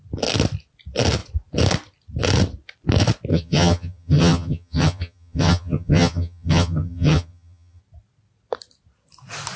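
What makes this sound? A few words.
chewing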